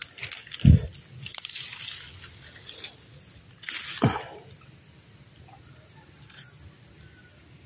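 Footsteps and rustling through dry grass and leaf litter, with two dull thumps, about a second in and about four seconds in, then only faint background for the rest.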